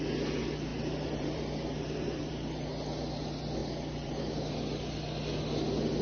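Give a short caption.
Pressure washer running steadily, its water jet hissing against a concrete step.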